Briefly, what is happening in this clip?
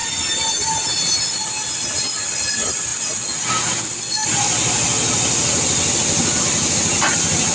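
T.36 sawmill band saw running and ripping a plank of kecapi (santol) wood, a steady high-pitched whine over the machine's hum.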